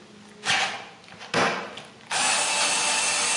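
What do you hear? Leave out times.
Worx WX255L semi-automatic electric screwdriver straining against a screw tightened to 45 inch-pounds: about seven short bursts of the motor as it struggles.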